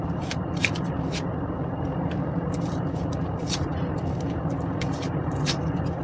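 Shallots being peeled by hand with a small paring knife: scattered light clicks and scrapes of the blade and the papery skins, over a steady low background rumble.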